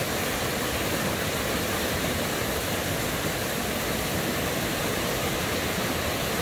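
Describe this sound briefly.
Small mountain waterfall: white water cascading over boulders and rock ledges into a pool, a steady, unbroken rush.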